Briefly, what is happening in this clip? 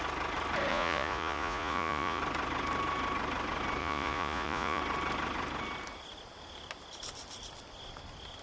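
Crickets chirping in a steady pulsing trill.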